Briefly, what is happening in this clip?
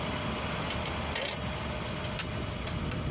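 Steel track tools clanking and striking against rail, tie plates and spikes in a run of sharp, irregular metallic knocks during railroad tie replacement, over a steady low rumble.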